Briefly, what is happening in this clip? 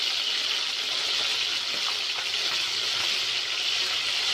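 Raw chicken pieces sizzling in hot oil in a frying pan.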